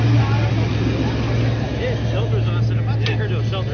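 A car engine idling nearby with a steady low hum, under the faint chatter of people's voices.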